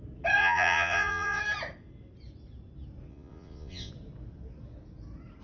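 Rooster crowing once: a loud cock-a-doodle-doo lasting about a second and a half, starting just under half a second in. Two faint, short, high chirps follow, a couple of seconds apart.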